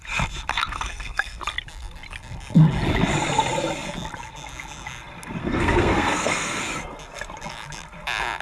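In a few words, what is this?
air bubbles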